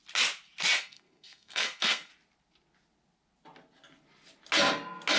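Ridgid cordless drill: a run of short clicks as a bit is fitted and tightened in the chuck, then a pause. Near the end the drill starts and runs steadily, boring into the mower's steel deck.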